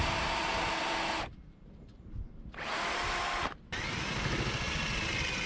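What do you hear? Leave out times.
Cordless drill boring bolt holes through the wooden stem and apron of a dinghy's backbone with a long drill bit, finishing holes already partly drilled.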